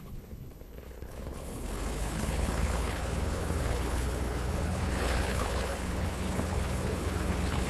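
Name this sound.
paramotor engine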